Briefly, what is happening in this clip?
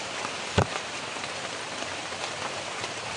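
Steady rain falling on dense tropical foliage, an even hiss of drops on leaves. About five sharp taps stand out.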